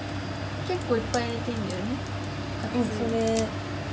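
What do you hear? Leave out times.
A metal spoon stirring and scooping beaten egg in a stainless steel bowl, with scattered sharp clinks of metal on metal.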